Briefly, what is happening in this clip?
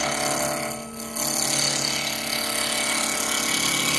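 Wood lathe motor spinning up with a rising whine.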